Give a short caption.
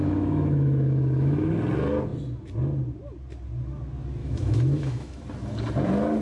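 Off-road 4x4 trials vehicle's engine revving hard under load as it climbs a steep bank.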